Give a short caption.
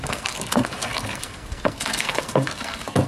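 Wooden stick stirring lye (caustic soda) dissolving in water in a plastic bucket, knocking and scraping against the bucket's sides and the thermometer in quick, irregular clicks.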